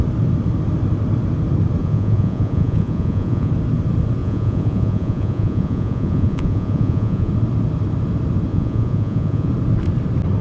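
Twin-engine jet airliner climbing out after takeoff: a steady, loud low rumble of its jet engines.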